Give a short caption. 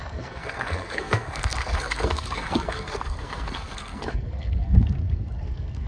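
Choppy seawater lapping and sloshing around a microphone held at the waterline, with small splashes, gurgles and a low rumble of water and wind buffeting the mic.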